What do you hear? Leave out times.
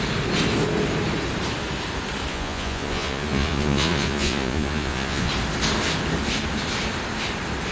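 Freight cars (centerbeam flatcars and a covered hopper) rolling slowly past close by: a continuous rumble of steel wheels on rail with scattered clacks over the joints.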